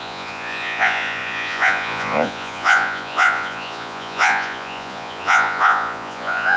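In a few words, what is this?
dog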